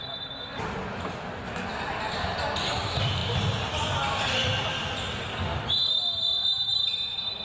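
Referee's pea whistle blowing in an indoor handball hall: a blast of about a second at the start and a longer one of about two seconds from about five and a half seconds in, stopping play for a foul. Between them are players' shouts and the thud of the ball on the court.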